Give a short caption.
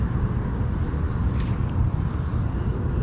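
Small birds chirping in short, very high-pitched calls that repeat over and over, over a steady low rumble, with a few faint clicks.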